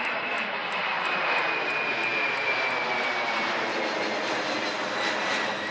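Boeing 767-300ER's twin jet engines climbing out after takeoff: a steady, loud jet roar with a thin high whine that slowly falls in pitch as the airliner passes overhead.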